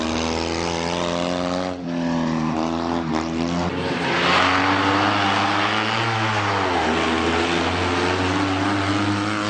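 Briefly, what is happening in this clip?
Fiat 126p rally car's air-cooled two-cylinder engine driven hard, its revs climbing and falling over and over as it accelerates, shifts and lifts for corners, with a few abrupt breaks.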